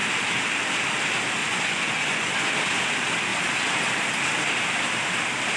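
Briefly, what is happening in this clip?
Heavy rain pouring down steadily in a storm, a constant rush with a few sharper taps scattered through it.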